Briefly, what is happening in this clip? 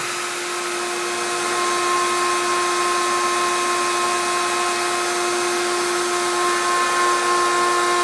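Festool Domino joiner running with a steady high whine.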